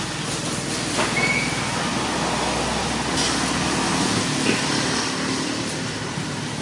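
Steady rumble of motor-vehicle traffic running nearby, with a brief high, steady note about a second in.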